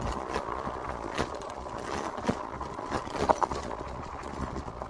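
Four-inch-wide fat tyres of an electric bike rolling over a loose gravel dirt track, crunching on the stones, with irregular clicks and rattles as the bike jolts over bumps.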